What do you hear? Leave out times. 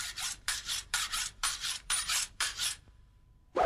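Rhythmic rasping strokes, eight in all and each a quick double pulse, like a blade or file drawn back and forth.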